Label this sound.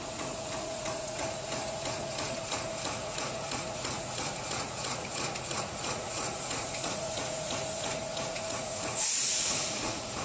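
vegetable cutter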